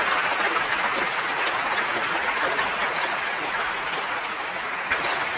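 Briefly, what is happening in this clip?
An audience applauding, a dense patter of many hands that slowly dies away.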